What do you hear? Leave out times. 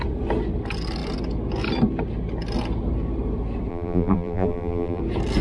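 Yacht's inboard engine running steadily under way.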